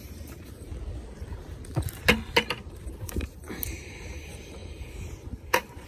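Handling noise while crayfish are picked up by a gloved hand from a gravel road: a few sharp knocks and clicks, the loudest about two and a half seconds in, and a rustling scrape between three and a half and five and a half seconds in, over a low steady rumble.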